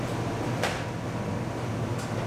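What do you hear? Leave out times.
Steady low mechanical hum of a ship's crew laundry room's machinery, with a few sharp clicks and knocks spaced through it.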